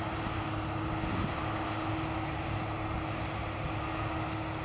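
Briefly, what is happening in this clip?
Claas Lexion 450 combine harvester running steadily under load while cutting and threshing wheat: a dense mechanical drone with a steady hum.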